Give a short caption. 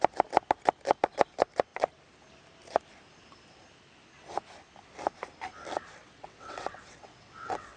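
Kitchen knife chopping red onion on a plastic cutting board.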